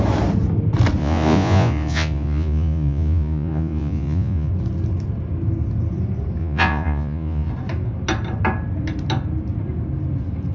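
Plastic wrap crinkling at first, then metal parts and hand tools being handled: one sharp ringing metallic clink about six and a half seconds in, followed by a few lighter clicks, over a steady low background hum.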